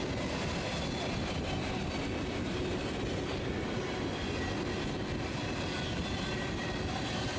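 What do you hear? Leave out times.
Freight cars of a long train (covered hoppers and tank cars) rolling past close by. The wheels make a steady clattering roll on the rail, with faint high squeals from the wheels now and then.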